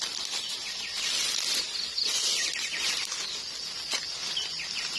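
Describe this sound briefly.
Dry leaves and twigs rustling and snapping in sharp bursts as mushrooms are picked by hand from the forest-floor leaf litter, over a steady high shrill of insects that breaks into a fast pulsed trill a few times.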